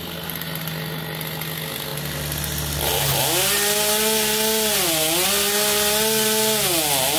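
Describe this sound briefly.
Chainsaw idling.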